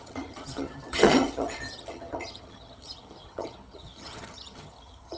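Dishes and kitchenware clinking and knocking as they are handled and carried, with one louder clatter about one and a half seconds in.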